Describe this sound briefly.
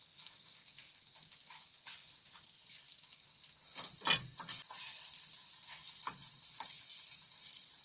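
Sausage slices sizzling in oil in an aluminium mess tin on a wood stove, a faint steady hiss. A few sharp knocks and scrapes of a spoon against the pan break it.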